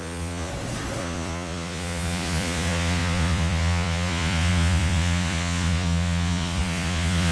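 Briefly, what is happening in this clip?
City buses moving through a bus station on wet pavement: steady engine and tyre noise.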